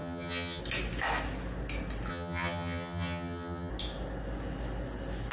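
Chopped mushrooms tipped from a plastic bowl into a pot of broth, with scattered soft knocks and scrapes of a spoon against the bowl. There is one louder thump near the end.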